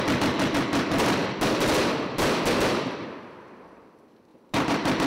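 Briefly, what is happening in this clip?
A 150-shot, 1.25-inch consumer fireworks cake firing.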